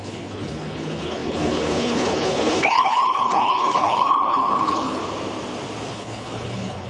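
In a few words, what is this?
siren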